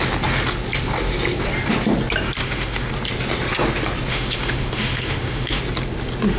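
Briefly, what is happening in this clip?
Close-up eating sounds of two people eating black bean noodles: irregular wet smacks, chewing and a few longer noodle slurps. A steady low hum runs underneath.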